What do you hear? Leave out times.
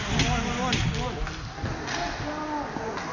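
Ice hockey game sounds: indistinct voices and calls of players and onlookers over the hum of the rink.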